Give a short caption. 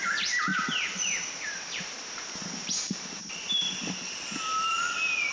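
Birds chirping and calling: many short whistled notes and quick sweeping chirps over a steady high-pitched hiss.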